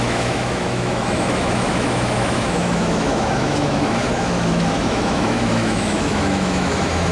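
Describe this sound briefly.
A racing truck's engine heard from inside its cab, running hard and steadily, its pitch stepping up and down. A faint high whine rises and falls above it.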